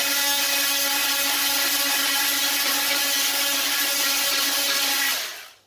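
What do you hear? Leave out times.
Small cordless power tool running at a steady high speed, shaving a little excess off the wood.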